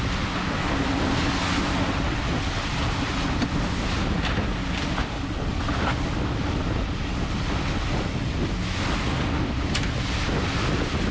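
Wind buffeting the microphone over a boat under way: the Suzuki outboard running steadily at trolling speed and the wake rushing behind. A few light knocks come through in the middle and near the end.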